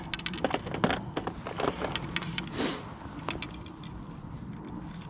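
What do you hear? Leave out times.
Fishing tackle being handled while a pole-fishing rig is changed.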